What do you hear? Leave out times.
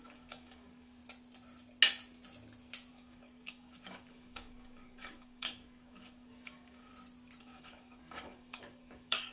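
Masher knocking and scraping against the inside of a pressure cooker while boiled potatoes, cauliflower and peas are mashed.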